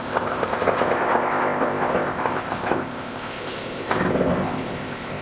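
Distant fireworks display booming in a continuous rolling rumble, like thunder, with louder swells about three and a half and almost four and a half seconds in.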